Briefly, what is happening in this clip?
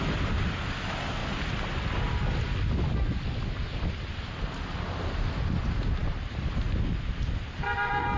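Traffic at a city intersection, with wind rumbling on the microphone.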